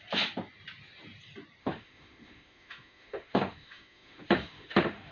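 Marker pen on a whiteboard as words are written: a handful of short, separate taps and scrapes.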